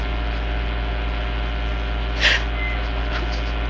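Steady electrical mains hum from the microphone and sound-system chain: a low buzz with a ladder of evenly spaced overtones, unchanging throughout. A brief faint sound rises over it about two and a half seconds in.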